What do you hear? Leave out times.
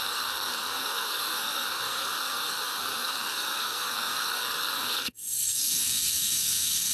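Compressed air escaping in a steady hiss.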